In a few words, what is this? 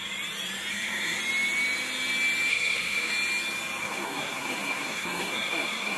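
vacuum cleaner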